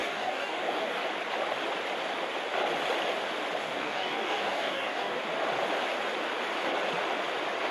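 Shallow river rippling over stones, with a person wading through it on foot, water splashing at the legs every second or two.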